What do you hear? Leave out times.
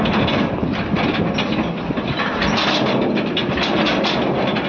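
Engine of a motor vehicle running steadily while under way, with road and wind noise on the microphone.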